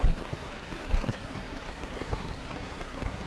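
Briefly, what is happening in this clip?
Steady hiss with scattered low pops and crackles.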